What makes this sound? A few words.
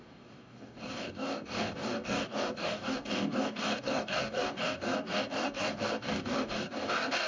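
hand file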